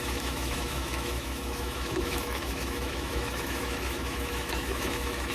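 Pork and mixed vegetables sizzling in a stainless steel pan as they are stirred with a spatula, with three light knocks of the spatula against the pan.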